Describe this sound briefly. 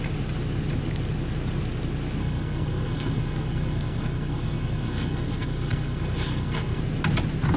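Pickup truck engine idling steadily while a utility trailer is hooked to its hitch: scattered metal clicks and clanks.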